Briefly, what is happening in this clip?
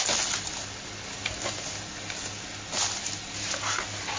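Plastic courier wrapping and bubble wrap being cut with a utility knife.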